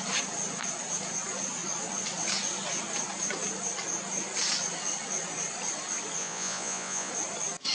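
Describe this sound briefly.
Steady high-pitched insect chorus of forest crickets or similar insects.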